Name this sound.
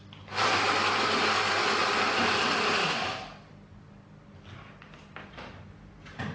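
blender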